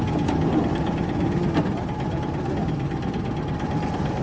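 Marine engine running steadily, with a constant hum under it and a faint click nearly two seconds in.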